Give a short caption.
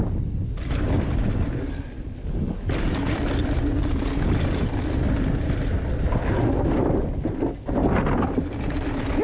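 Mountain bike riding fast down a dirt flow trail: wind buffeting the camera microphone, with tyre roar and bike rattle on the dirt and a steady low hum.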